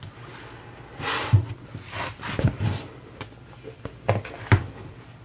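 A shrink-wrapped vinyl LP jacket handled and turned over on a wooden table: a short sliding rustle about a second in, then several light knocks and soft thumps as the sleeve is shifted and set down.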